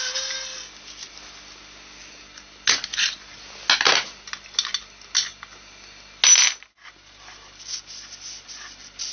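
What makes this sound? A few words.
power tool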